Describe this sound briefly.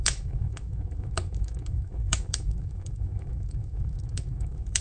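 Fire in a fireplace crackling, with irregular sharp pops and snaps over a steady low rumble.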